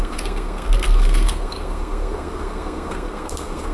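Computer keyboard typing: scattered, irregular key clicks over a steady low hum.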